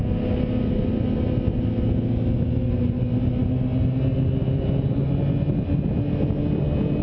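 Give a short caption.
A vehicle's engine under way at highway speed, its note creeping slowly upward.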